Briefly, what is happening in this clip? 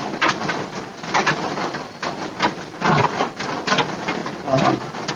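Cloth rustling and handling noise as a dark uniform jacket is held and moved right in front of the phone, in irregular scratchy strokes.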